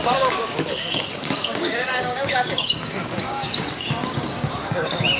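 Floorball play on a plastic court: players shouting to each other, with several sharp clacks of plastic sticks striking the ball and the floor.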